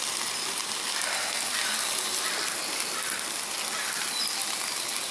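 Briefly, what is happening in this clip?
Beef sizzling on a grill: a steady hiss broken by irregular sharp pops and crackles.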